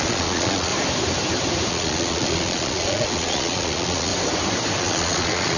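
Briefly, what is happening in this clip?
Steady rush of a waterfall in full spate.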